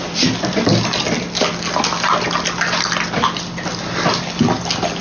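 Two Siberian huskies eating raw steak off plates: faint wet chewing, licking and lip-smacking in irregular short clicks.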